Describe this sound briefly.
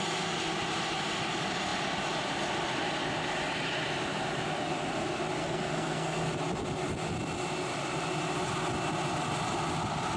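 Airbus A320 turbofan jet engines running at low taxi power as the airliner taxis past: a steady, loud rushing noise with a constant whine.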